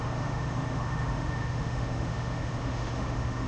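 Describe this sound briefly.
Steady low hum and hiss of city background noise picked up by an outdoor webcam microphone.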